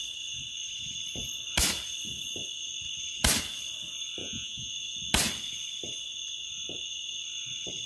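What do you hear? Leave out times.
Handheld Roman candle firing its stars one after another.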